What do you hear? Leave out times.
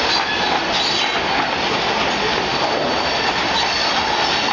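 Freight cars rolling past: a steady rumble of steel wheels on the rails, with clacking over rail joints and a thin high wheel squeal that comes and goes.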